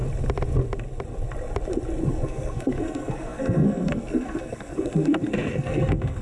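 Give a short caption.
Muffled underwater noise picked up by a diver's camera.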